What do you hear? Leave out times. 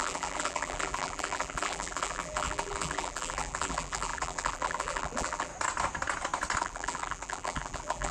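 Horses' hooves on a concrete road: a rapid, irregular clatter of clip-clops from several horses, growing fainter as they move off.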